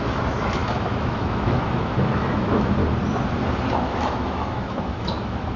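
Steady rushing background noise with a few light wooden knocks and taps as a wooden nuc hive box and its frames and cover are handled.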